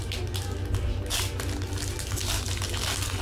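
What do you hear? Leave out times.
Trading card pack wrappers being torn and crinkled by hand: a run of short rustles.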